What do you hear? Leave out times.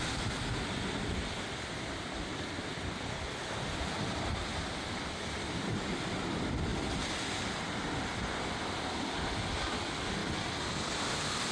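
Heavy surf crashing into a narrow limestone cliff inlet, swelling and falling in several surges.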